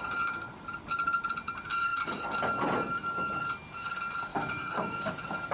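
A slow-moving steam-hauled train of wagons, its wheels squealing with a steady high tone that breaks off and returns several times, over clanks and knocks from the running gear and wagons.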